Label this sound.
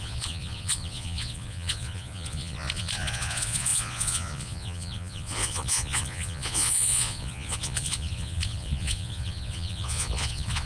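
chopping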